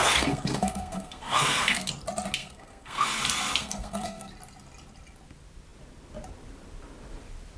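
Water running from a two-handle bathroom faucet into the sink basin, coming in three loud surges over the first four seconds and then fading away to a faint trickle. The faucet is being tested after its leaking cartridges were replaced.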